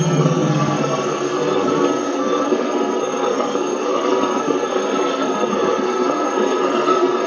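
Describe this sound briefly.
Class 55 Deltic diesel locomotive passing, its twin Napier Deltic two-stroke engines running.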